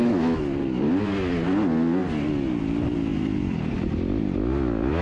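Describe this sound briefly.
Motocross bike engine revving up and down as the rider opens and closes the throttle through corners and straights, heard from the rider's helmet camera.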